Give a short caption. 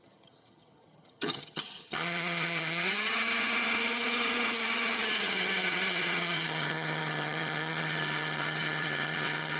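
Team Infinity nitro engine of an RC monster truck being pull-started: a few short strokes of the recoil starter.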